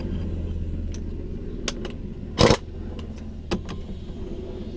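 Impact wrench firing a short burst about two and a half seconds in, driving a 1-inch socket onto the large fitting of a GM power steering pump, with light clicks of the socket and tool being handled. A steady low hum runs underneath.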